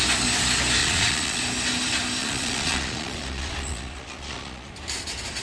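Freight train of covered wagons rolling past, wheels running on the rails with a steady rumble and hiss. The noise eases off a little after halfway as the last wagons move away.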